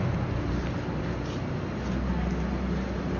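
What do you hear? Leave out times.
City street ambience: a steady low rumble of traffic with a constant hum, and faint voices.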